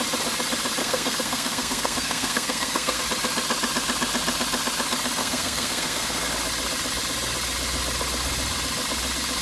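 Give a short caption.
Stuart 5A single-cylinder steam engine running steadily on steam, its exhaust beating in a quick, even rhythm over a hiss of steam.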